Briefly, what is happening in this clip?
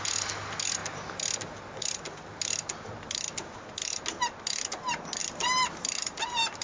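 Hand ratchet clicking as a socket on an extension is worked back and forth to unscrew a delivery valve holder on a Bosch P-7100 diesel injection pump.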